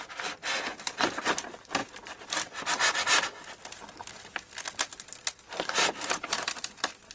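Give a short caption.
Styrodur foam part being worked loose from double-sided tape on a CNC spoil board: irregular rubbing, scraping and tearing of foam and tape, with no spindle running. The tape holds hard enough that the spoil board's surface tears away bit by bit as the part comes off.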